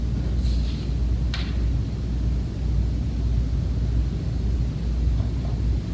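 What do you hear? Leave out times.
Steady low room hum with a few light taps and clicks from craft supplies (glue bottle, glue stick, paper) being handled on a tabletop.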